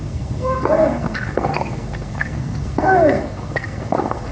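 Tennis rally on a hard court: the serve and then racket-on-ball hits and bounces as sharp pops about once a second. Brief falling squeals come alongside several of the hits.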